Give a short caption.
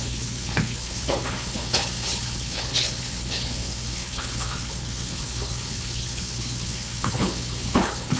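Cutlery clinking and scraping against bowls and plates, with wet eating noises, as a meal is eaten at a table. Short scattered clicks come at irregular times over a steady low hum.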